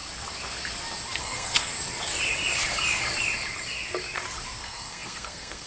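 Outdoor ambience with a bird chirping a short run of notes about two and a half seconds in, and a few faint clicks and knocks.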